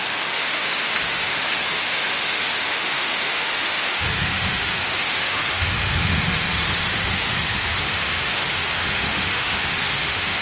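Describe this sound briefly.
Heavy rain falling steadily onto waterlogged ground and leaves.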